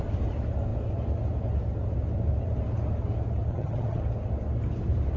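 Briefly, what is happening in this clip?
Scania OmniCity bus driving along at a steady speed, heard from inside the passenger cabin near the front: an even drone of engine and road noise with a strong low hum.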